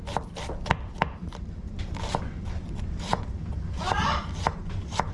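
A chef's knife dicing an onion on a wooden cutting board: sharp, irregular knocks of the blade on the board, quicker in the first second and more spaced after, with a short scraping swell about four seconds in.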